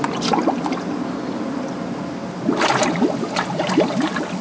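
Swimming pool water splashing and lapping as a toddler moves about in the shallows, with a few sharper splashes, the loudest about three seconds in.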